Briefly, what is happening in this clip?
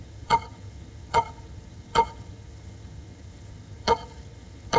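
Wooden drumsticks striking a drum practice pad in full strokes.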